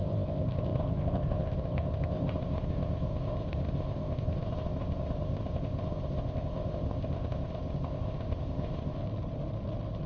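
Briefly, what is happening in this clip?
Steady rumble of a bicycle in motion: wind on the microphone and tyres rolling, with light rattles scattered through it.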